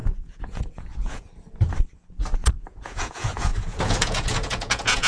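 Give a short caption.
Handling noise on a laptop's built-in microphone as it is carried: a run of knocks and bumps.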